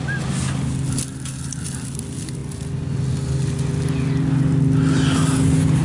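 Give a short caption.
Breaths blown into a smouldering straw tinder bundle with a char-cloth ember.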